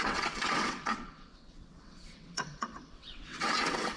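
Small metal parts clinking and rattling in two short bursts, with a couple of single clicks between them: the steel balls and parts of a loader wagon pickup's ball-type overload slip clutch being set back into place by hand.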